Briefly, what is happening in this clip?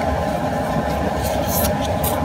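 Hands handling an album's paper booklet, photocards and inserts: faint paper-and-card rustles and light ticks.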